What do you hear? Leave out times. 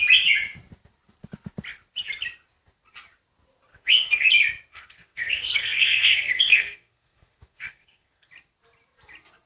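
Caged red-whiskered bulbul singing.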